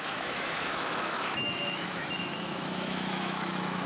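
Road traffic noise heard from a moving vehicle, with engine noise that swells twice. There are two short high beeps near the middle, and a low engine hum grows toward the end as an auto-rickshaw draws alongside.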